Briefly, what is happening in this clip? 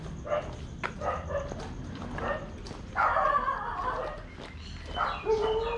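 A dog barking several times in short calls.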